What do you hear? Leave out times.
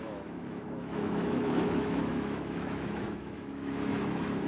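Small tour boat's engine running steadily at cruising pace, with water and wind noise over it.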